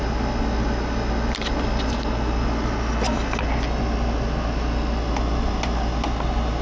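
A few short, sharp clicks and taps, the loudest about a second in, over a steady low hum and hiss. They come from hands working the hinged metal face cover of a Singer 401A sewing machine open and handling its casing. The machine's motor is not running.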